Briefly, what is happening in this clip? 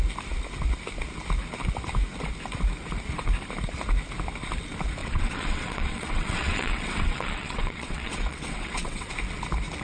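Wind rumbling on the microphone of a camera carried on horseback.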